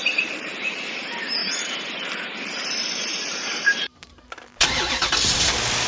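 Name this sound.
tractor engine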